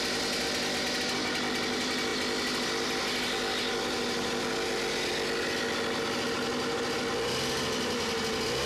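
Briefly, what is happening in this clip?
Yamaha 5 hp air-cooled outboard motor running steadily.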